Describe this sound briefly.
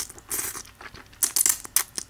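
Close-up mouth sounds of a man chewing a big mouthful of spaghetti in tomato sauce: wet chewing and smacking.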